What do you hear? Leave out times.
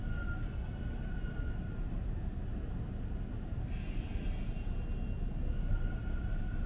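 Toronto TTC Line 2 subway train running: a loud, steady rumble of wheels on the track.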